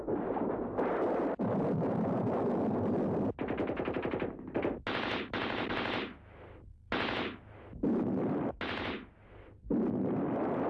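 Battle soundtrack of rapid automatic machine-gun fire in a series of bursts, some long and some short, broken by brief pauses.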